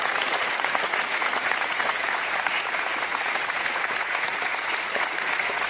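Large indoor audience clapping steadily, easing slightly in loudness over the seconds.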